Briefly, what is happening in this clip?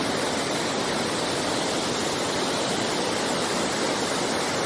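Waterfall cascading over rock ledges, a steady rush of white water.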